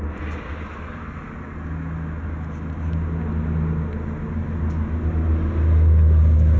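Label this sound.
engine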